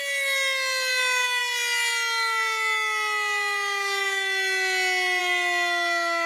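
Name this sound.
siren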